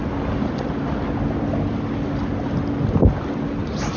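Wind buffeting the microphone at the waterside, with a faint steady hum underneath that stops just before the end. One loud thump about three seconds in.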